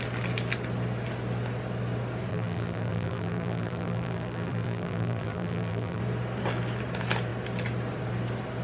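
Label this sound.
plastic wrapper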